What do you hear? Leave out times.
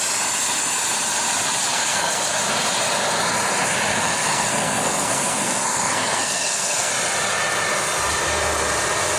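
Hughes 500 helicopter flying close by.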